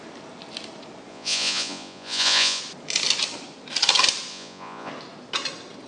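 A knife cutting a giant bluefin tuna along its backbone: about six short scraping strokes, four of them close together in the middle, a nice little noise of a very sharp blade going through the fish.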